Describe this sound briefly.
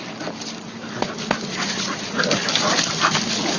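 A black puppy about ten weeks old and a white bull terrier play-wrestling, with dog whimpers and a wavering whine among scuffling in dry leaves.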